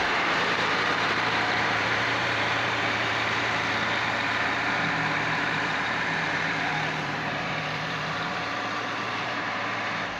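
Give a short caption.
Two diesel tractor engines running hard under load as the tractors pull against each other.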